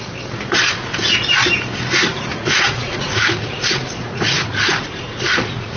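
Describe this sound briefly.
Crumbly poha laddu mixture being stirred and worked in a pan.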